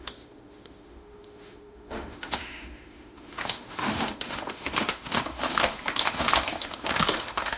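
Paper flour bag being handled and opened, rustling and crinkling: a few scattered clicks, then a dense run of rapid crackles from about three and a half seconds in.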